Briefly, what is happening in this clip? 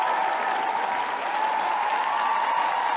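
Arena audience applauding.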